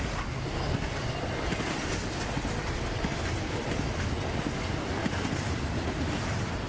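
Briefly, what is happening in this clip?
Freight train cars rolling past, their steel wheels clicking over rail joints amid a steady rumble of wheel and rail noise.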